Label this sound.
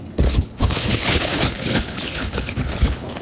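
packaging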